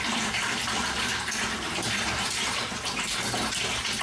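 Chemical drain-cleaner gel and water faintly trickling and sloshing through a PVC drain trap as a magnetic plunger stirs it into a hard food clog, a sign that a small channel is opening through the clog.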